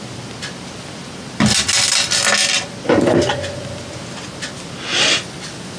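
Small hard craft tools and supplies clattering as they are handled on a work table. A quick run of rattling clicks is followed by a single clink that rings briefly, then a short soft swish.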